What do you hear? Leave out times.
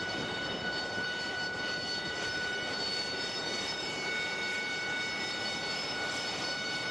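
AV-8B Harrier II's Rolls-Royce Pegasus turbofan running as the jet taxis past, a loud rushing roar with a high whine.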